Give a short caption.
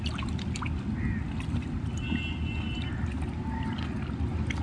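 River water lapping and trickling at the edge, over a steady low rush.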